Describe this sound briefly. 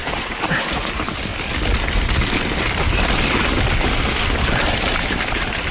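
Mountain bike descending a steep dirt trail: a steady noisy rush of riding noise with frequent small knocks and rattles from the bike.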